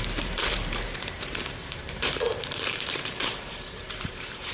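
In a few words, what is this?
snack wrappers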